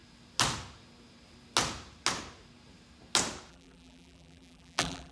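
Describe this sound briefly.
Step routine's foot stomps on the stage, about eight sharp, heavy hits at an uneven rhythm, each ringing briefly in the hall.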